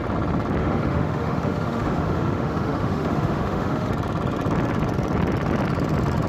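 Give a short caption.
Small wooden boat's engine running steadily under way.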